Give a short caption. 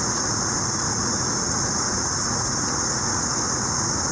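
Steady outdoor ambience: an unbroken high-pitched insect chorus over a low, even background rumble.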